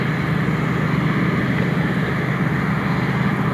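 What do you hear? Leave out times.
Krone BigX 770 self-propelled forage harvester running steadily at working speed while chopping maize, together with the tractor that pulls the trailer alongside it, a continuous even drone.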